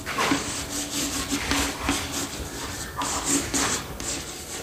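Chalk writing on a chalkboard: a series of faint, short scratching strokes as words are written out.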